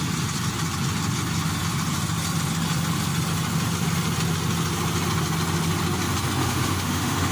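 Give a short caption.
Maxxi Bimo 102 rice combine harvester running steadily as it harvests rice, a continuous engine drone.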